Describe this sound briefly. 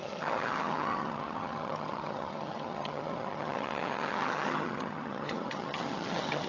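Bicycle riding noise: a steady hum of tyres and drivetrain with wind on the microphone.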